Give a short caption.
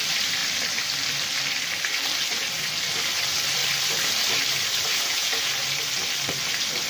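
Chicken breast sizzling steadily as it fries in hot oil in a wok, with faint ticks and scrapes of a metal spatula moving it in the pan.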